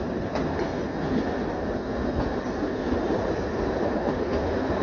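Kalka–Shimla narrow-gauge toy train running along the track, heard from aboard one of its coaches. It makes a steady rumble with occasional clicks of the wheels on the rails.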